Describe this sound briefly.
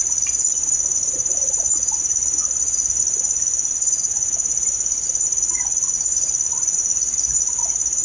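A steady, high-pitched chorus of insects droning without a break.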